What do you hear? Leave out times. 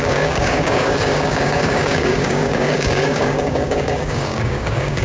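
Several pickup truck engines held at high revs while the trucks spin doughnuts in a burnout, their tyres spinning and hissing on the pavement. The revs waver up and down without a break.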